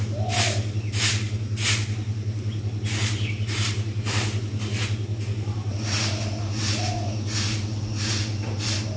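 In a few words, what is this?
broom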